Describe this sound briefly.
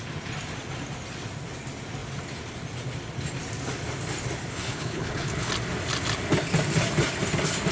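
Pt47 steam locomotive and its passenger coach approaching and passing close: a rumble with wheels clacking over rail joints grows to a loud peak.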